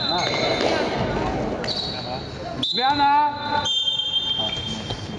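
Basketball game in a large echoing sports hall: players shouting and a ball bouncing on the court, with several high, steady tones, the longest lasting about two seconds near the end.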